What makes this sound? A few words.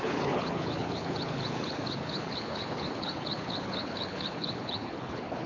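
train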